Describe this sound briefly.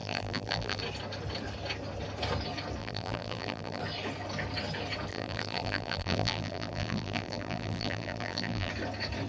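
Vintage metal shaper running steadily, its ram driving the cutting tool through a half-millimetre clean-up pass across an angle-iron workpiece, over a steady low motor hum.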